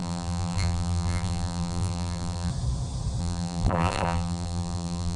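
Two quick clinks of a ceramic bowl against a hard surface about three and a half seconds in, with a faint tick of food tipping into the pot earlier, over a steady low hum.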